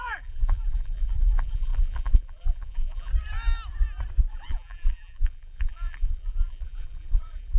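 Footfall thumps and wind rumble on a body-worn camera's microphone as the wearer runs on grass, with players shouting short calls several times.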